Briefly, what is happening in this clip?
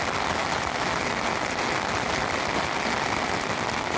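Steady rain falling, an even patter of many drops.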